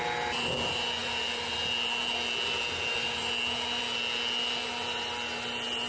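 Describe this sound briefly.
Cuisinart electric hand mixer running steadily, its beaters whirring through a batter of butter, brown sugar, eggs and vanilla.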